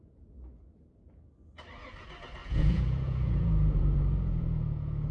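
Audi allroad 2.7 twin-turbo V6, remapped and with its catalytic converters removed, being started at the tailpipes: the starter cranks briefly, the engine catches about two and a half seconds in with a loud flare, then settles into a fast, steady idle.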